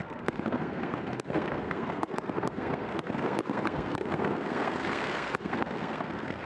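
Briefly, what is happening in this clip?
Festive fireworks display: a dense, continuous barrage of bangs and crackling from many shells going off together.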